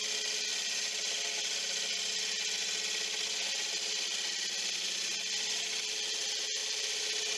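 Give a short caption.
Laguna 1836 wood lathe running with a gouge cutting the spinning monkey puzzle wood: a steady scraping hiss over the lathe motor's hum.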